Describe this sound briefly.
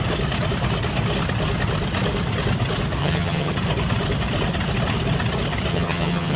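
B-25 Mitchell's Wright R-2600 twin-row radial engine starting: a choppy stretch as the propeller is turned over.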